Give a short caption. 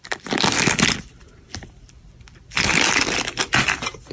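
Packaging being handled: a clear plastic zip bag crinkling and rustling in irregular bursts, with cardboard sliding and small knocks of parts.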